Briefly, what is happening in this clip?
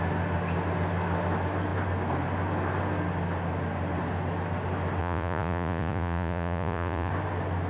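Hitachi ZX870-3 high-reach demolition excavator's diesel engine running steadily.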